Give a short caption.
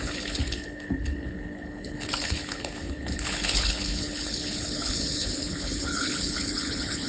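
Granulated sugar pouring from a plastic measuring jug into a glass jar of lemon juice: a faint hiss of sliding, falling grains.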